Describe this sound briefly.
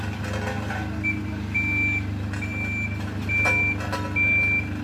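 Diesel engine of a Dynapac tandem asphalt roller running steadily.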